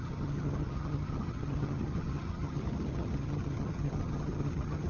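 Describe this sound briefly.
Loud, steady wind buffeting over the camera microphone on a 2016 Kawasaki KLR650 single-cylinder motorcycle cruising at freeway speed, with the engine running at constant speed underneath.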